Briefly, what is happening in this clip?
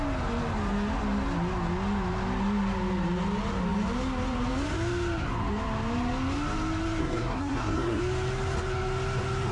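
Drift car's engine heard from inside the cabin, revving up and down again and again while the tyres squeal and skid through the slides.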